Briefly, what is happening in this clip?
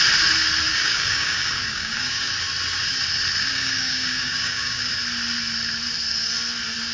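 2005 Suzuki GSX-R1000's inline-four engine on a fast track lap, heard from an onboard camera with heavy wind rush.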